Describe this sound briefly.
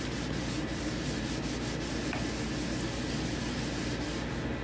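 Hand-held board eraser scrubbing chalk paste off a damp chalkboard: a faint, steady rubbing.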